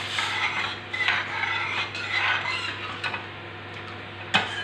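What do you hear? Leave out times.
Steel ladle stirring cooked rice ada in jaggery syrup in a stainless steel pan: two longer spells of wet scraping, with about four sharp clinks of the ladle against the pan.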